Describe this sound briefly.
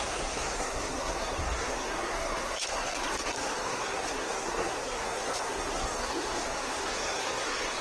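Shallow creek water running steadily over rocks.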